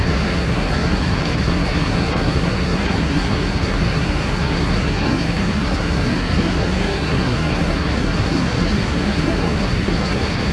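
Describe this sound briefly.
Engine running steadily at one speed, without revving, with a thin steady high whine over it.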